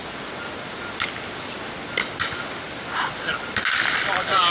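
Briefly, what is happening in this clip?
A beach volleyball being struck by players' hands and forearms during a rally: five sharp slaps.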